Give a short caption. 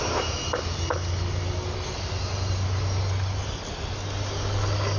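Electric 1/10 mini RC touring cars (Tamiya M-chassis) racing on an asphalt track: a thin high motor whine over a steady low hum, with about eight short sharp ticks spread through.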